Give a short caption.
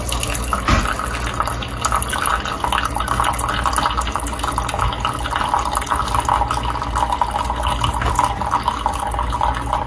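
Coffee brewing.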